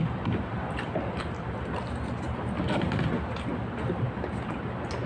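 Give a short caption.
Scattered small crackles and clicks of food being handled by hand: the plastic wrap around a serving of rice and a cardboard takeout box, with grilled chicken being picked apart, over a steady hiss.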